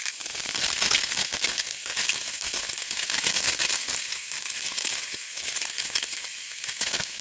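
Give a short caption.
Aluminium foil crinkling and crackling as hands squeeze and wrap it around a wire leg armature.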